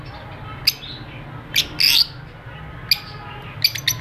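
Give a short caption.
Fischer's lovebirds chirping: many short, sharp, high calls, some single and some in quick runs, at irregular intervals, over a faint steady low hum.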